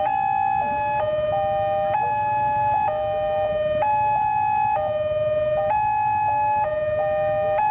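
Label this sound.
crossing alarm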